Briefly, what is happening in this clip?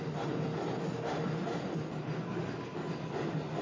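New York City subway train pulling out on the next track.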